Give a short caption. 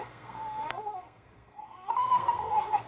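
A baby laughing and babbling in a string of high-pitched bursts.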